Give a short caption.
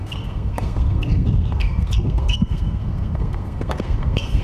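Tennis rally on an outdoor hard court.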